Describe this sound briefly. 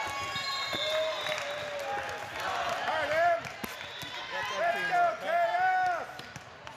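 Indoor volleyball rally: players and spectators shouting and calling over one another, with the ball's sharp hits and bounces on the court.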